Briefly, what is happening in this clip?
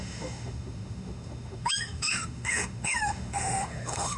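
Newborn Small Münsterländer puppies, 12 days old, squeaking and whimpering in short clusters of high, wavering squeals, with quieter stretches between.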